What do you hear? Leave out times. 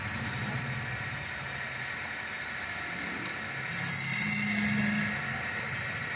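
Wood lathe spinning a chair-leg blank while a hand-held chisel cuts into it: a steady lathe hum, broken by scraping hiss each time the tool bites.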